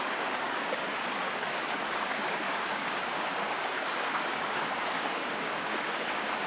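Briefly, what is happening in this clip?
Flowing river water: a steady, even rush of running water that holds without breaks or changes.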